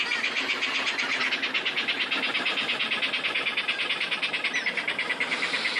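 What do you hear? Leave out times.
Galah (rose-breasted cockatoo) call.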